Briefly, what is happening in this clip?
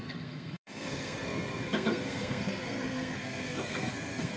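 Kobelco hydraulic excavator's diesel engine running under load, its hum rising and falling as the hydraulics work the boom and bucket through digging and dumping soil, with occasional knocks.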